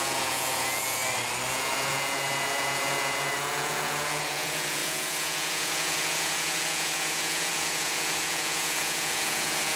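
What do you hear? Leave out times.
Blimp's propeller motors whining close to the onboard camera, their pitch sliding down and back up several times as the motor speed changes.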